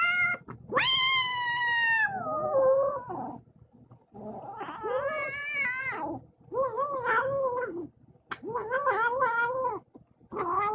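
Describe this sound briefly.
A kitten yowling over its food bowl in a series of about eight drawn-out calls.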